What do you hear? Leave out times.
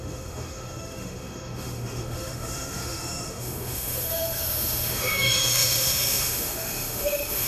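Passenger train running along the track with a steady low rumble.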